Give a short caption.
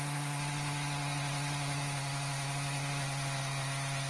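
Stihl MS661 two-stroke chainsaw running steadily under load in an Alaskan chainsaw mill, ripping a slab lengthwise along a spalted maple log. The engine pitch holds even throughout the cut.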